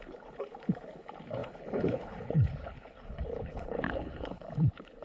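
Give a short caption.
Underwater sound picked up by a camera: muffled sloshing and gurgling water with scattered sharp knocks and clicks.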